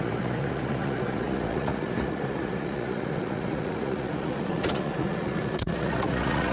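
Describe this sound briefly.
New Holland tractor's diesel engine running steadily as the tractor drives through snow with a round bale on the front loader. A few sharp knocks come through.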